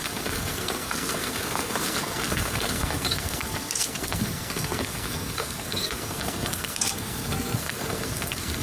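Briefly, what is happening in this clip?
Steady hiss of wind and rain, broken by a few sharp clicks and two short high beeps.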